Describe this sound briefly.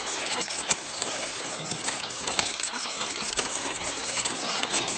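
Shattered thin lake ice.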